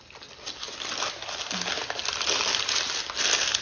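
Yellow paper burger wrapper being crumpled and scrunched in the hands, a crinkling that starts under a second in and grows louder toward the end.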